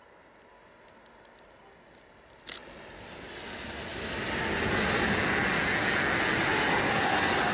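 EN78 electric multiple unit passing at speed. A rushing sound swells to its loudest about six and a half seconds in, then fades as the train goes away. A single sharp click sounds about two and a half seconds in.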